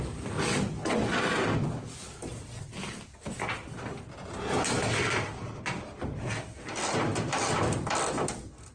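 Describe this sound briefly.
Scuffing, sliding and knocking of a fiberglass car hood being handled by hand and propped open with a wooden stick. A run of short, uneven scrapes and knocks with no steady sound.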